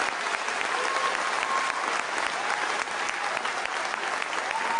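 Audience applauding, many separate claps standing out in the steady clapping.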